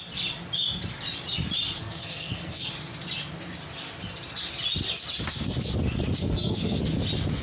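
A roomful of caged pet birds (budgerigars, cockatiels and lovebirds) chattering and squawking in many short, overlapping calls. From about five seconds in, a louder low rustling joins the calls.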